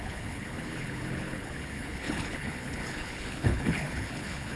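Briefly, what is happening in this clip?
Small open fibreglass boat pushing out through breaking surf: a steady rush of wind and water.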